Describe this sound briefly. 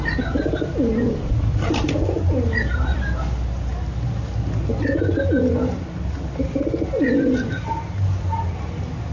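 Domestic pigeons cooing in repeated bouts, several short throaty coos in each.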